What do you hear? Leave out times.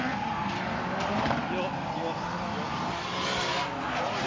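Drift cars on the course, engines revving up and down and tyres squealing.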